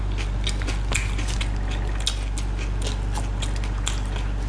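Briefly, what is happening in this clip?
Close-up eating sounds of two people biting and chewing pizza topped with crisp potato chips: scattered crunches.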